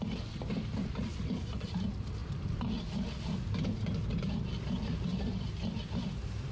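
Fried rice being stir-fried in a wok: a metal spatula scraping and tossing in quick, uneven strokes while the rice sizzles, over a steady low rumble.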